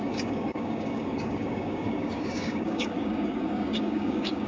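A few light clicks of chopsticks against a metal hotpot and bowl while eating, over a steady low hum.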